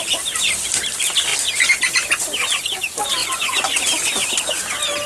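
A pen of young chicks peeping continuously: many short, high chirps overlapping, several a second.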